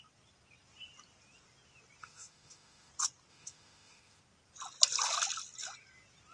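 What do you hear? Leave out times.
Lake water scooped and splashed by hand.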